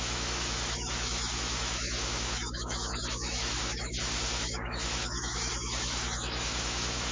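Steady electrical mains hum with a constant hiss of static, and no other clear sound.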